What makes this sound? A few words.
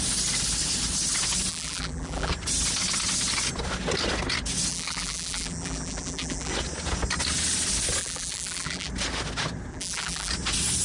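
spray can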